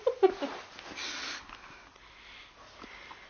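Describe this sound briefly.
A dog sniffing and breathing close to the microphone.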